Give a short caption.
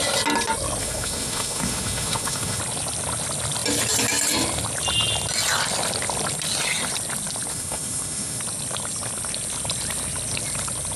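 Steel karahi being uncovered and stirred.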